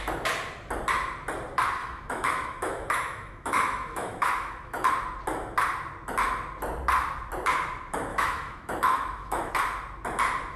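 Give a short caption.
Table tennis ball clicking back and forth in a long unbroken rally.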